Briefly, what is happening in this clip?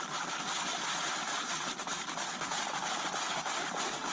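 Creek gravel being dug by hand and screened: a shovel scraping and striking stones, with scattered clicks and clatter of pebbles.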